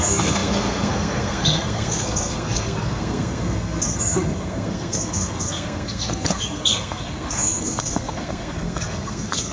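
Birds chirping in short, high calls scattered throughout, over a steady low background rumble.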